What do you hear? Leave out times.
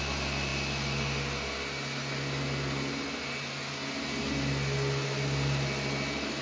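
FLEX machine polisher with a yellow pad running steadily on car paint during the refining polish stage of paint correction: a low motor hum with a high whine.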